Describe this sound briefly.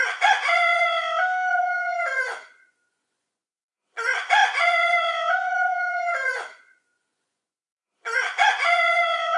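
Rooster alarm.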